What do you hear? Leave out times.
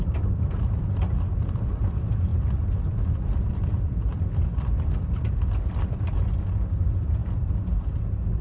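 Car driving on a gravel road, heard from inside the cabin through a dashcam microphone.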